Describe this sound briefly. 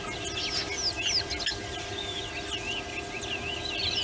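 Many birds chirping and calling over one another in a busy, overlapping chorus.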